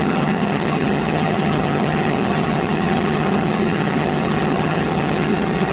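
Kubota L3940 tractor's diesel engine running at a steady speed.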